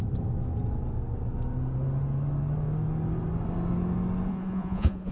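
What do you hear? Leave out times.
Abarth 695 Biposto's turbocharged 1.4-litre four-cylinder engine accelerating hard, its note climbing steadily through the revs.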